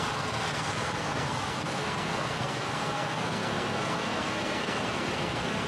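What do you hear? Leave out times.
Steady outdoor road-traffic background, with passing vehicles swelling and fading several times.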